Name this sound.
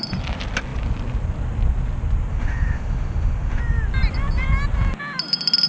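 wind noise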